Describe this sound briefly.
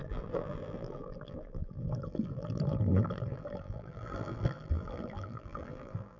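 Muffled water noise heard with the camera under the surface: sloshing and gurgling bubbles.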